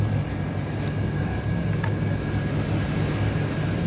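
Shop room tone: a steady low machine hum with a faint steady high whine over it, and a light click about two seconds in.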